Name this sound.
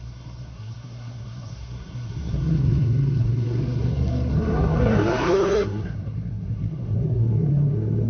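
car engine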